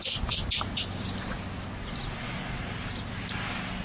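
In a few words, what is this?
fishing reel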